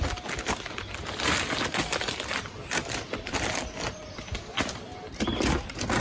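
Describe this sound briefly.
Large plastic sheet crinkling and rustling as it is spread and pressed down over a roof of logs, with knocks and shifting of the logs under a person's weight.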